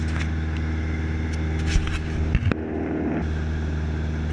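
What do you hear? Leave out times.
Cessna 172's piston engine and propeller droning steadily in cruise, heard inside the cabin.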